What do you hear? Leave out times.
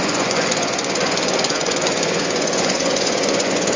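TiP TiG hot-wire TIG welding running on a pipe joint: a steady, fast rattling buzz, the sound of the process's oscillating wire feed, holding even throughout.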